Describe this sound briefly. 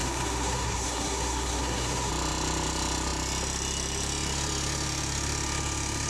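ATV engine running steadily at a constant speed.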